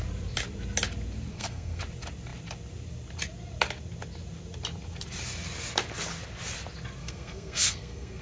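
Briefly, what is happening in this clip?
Scattered small clicks and taps of a plastic grommet strip being worked with an awl and pressed into a tennis racket frame, over low rubbing and handling noise.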